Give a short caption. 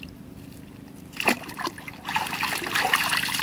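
Water splashing and trickling in two spells.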